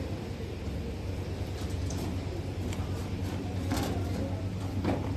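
Steady low mechanical hum, with a few knocks about three and a half seconds in and again about a second later, as sacks are handled on a loading ramp.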